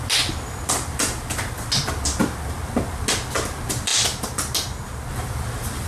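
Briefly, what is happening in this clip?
Irregular light taps and clicks of hands handling carved zucchini flowers and setting them down on a plastic cutting board, two of them louder.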